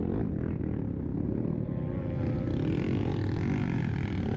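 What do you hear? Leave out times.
Off-road dirt bike engine running hard, its revs rising and falling continually as the bike is ridden over rough, rutted trail.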